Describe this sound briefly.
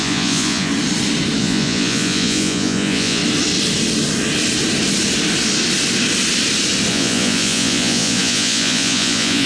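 Pilatus PC-12 NG single-engine turboprop (Pratt & Whitney Canada PT6A) running while taxiing: a steady propeller drone under a high turbine whine and hiss. The whine glides down in pitch a few times.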